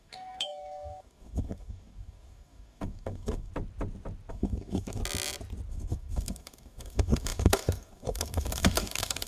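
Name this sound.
doorbell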